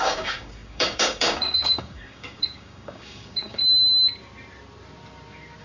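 Geek RoboCook electric pressure cooker lid being turned and unlocked, with clicks and knocks from the lid about a second in. The cooker then gives a few short high beeps and one longer beep about four seconds in, the loudest sound.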